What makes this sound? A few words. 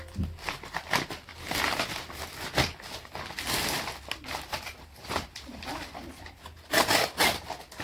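packaging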